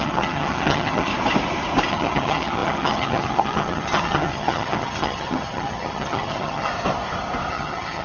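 Stanier 8F two-cylinder 2-8-0 steam locomotive passing slowly at close range, its side rods clanking about twice a second over a steady hiss of steam. The clanks thin out near the end as it draws away.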